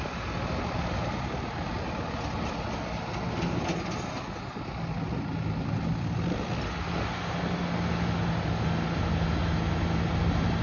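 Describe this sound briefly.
Diesel engines of a Massey Ferguson 188 and a New Holland T480 tractor pulling against each other through a tow strap.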